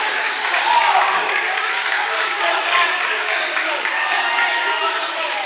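Gymnasium crowd cheering and shouting, many voices and some clapping blending into a steady din: the reaction to a go-ahead basket in the final second.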